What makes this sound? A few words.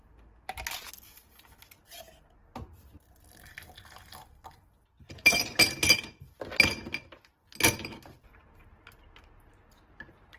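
ice cubes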